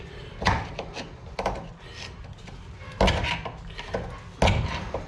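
A steel rod knocking and scraping against a brake-line fitting and its bracket clamped in a bench vise, prying at the retaining clip: four sharp metal knocks with scraping between them.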